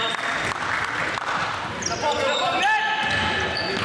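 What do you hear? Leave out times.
Indoor basketball game on a hardwood gym court: the ball bouncing, sneakers squeaking and players calling out, echoing in the hall.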